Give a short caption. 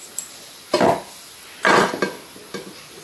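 A few short knocks and clatters of a small food colouring bottle and its cap being picked up, handled and set down on a hard countertop, one after another with pauses between.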